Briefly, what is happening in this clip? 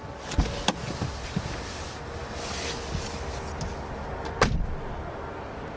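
A car door being opened and shut as someone gets out.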